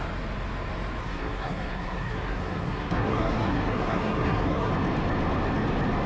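Large slow-speed two-stroke crosshead marine main diesel engine running steadily on its test run after a piston overhaul. It is muffled at first, then much louder from about two and a half seconds in, when heard beside the cylinders. Its running is taken as all good.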